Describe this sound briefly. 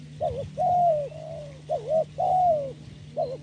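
Spotted dove cooing over and over.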